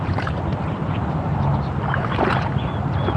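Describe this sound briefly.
Outdoor ambience of a flooded rice paddy.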